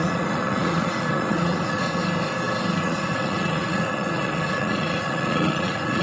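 Malhar MD-AC-1 1 hp single-phase electric LPG diaphragm pump running, its enclosed fan-cooled induction motor giving a steady hum with a few constant tones over it.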